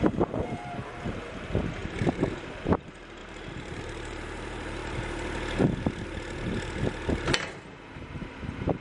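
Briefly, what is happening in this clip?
John Deere backhoe loader's diesel engine running while its hydraulics raise the front loader arms, with an uneven rumble and scattered knocks over a steady hum.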